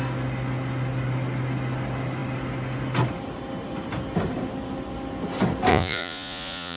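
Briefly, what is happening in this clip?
Okuma MC-50VA CNC vertical machining center running.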